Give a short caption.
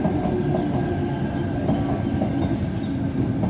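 Double-deck electric passenger train rolling past below: a steady rumble of wheels on rails with a faint steady whine.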